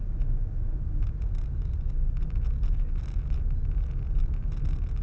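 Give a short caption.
Car driving, heard from inside the cabin: a steady low engine and road rumble.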